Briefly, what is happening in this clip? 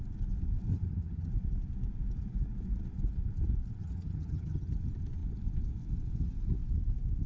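Steady low rumble of a moving vehicle picked up by a GoPro, with uneven low buffeting throughout.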